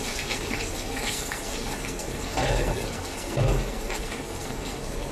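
Chopped onion and green chilli frying in hot oil in a kadai, a steady crackling sizzle. Two dull thuds about two and a half and three and a half seconds in.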